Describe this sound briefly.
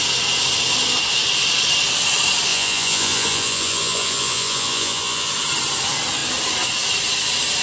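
Vertical band saw cutting through blocks of timber.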